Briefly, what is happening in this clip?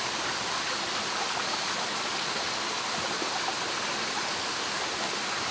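Shallow rocky stream flowing steadily, water rushing and babbling over stones.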